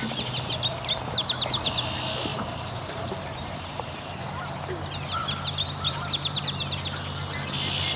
Soundscapes > Nature
Birds in eastern Ontario
Taken in an Ontarian wetland. Tascam DR-60 RodeNTG3
nature, birds, aviary, bird, birdsong, field-recording